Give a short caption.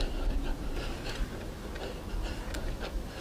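A rider breathing while pedalling a bicycle, over a low rumble of tyres and wind, with a few light clicks.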